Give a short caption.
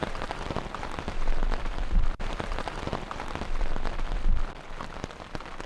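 Heavy rain falling steadily on a surface, a dense hiss dotted with individual drop hits.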